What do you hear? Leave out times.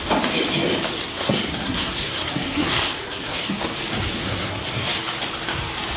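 Scattered soft rustles and small clicks of paper as Bible pages are turned throughout the room, over a faint steady hum.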